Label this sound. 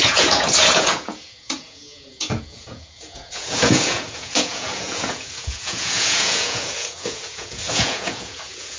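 sponge squeezing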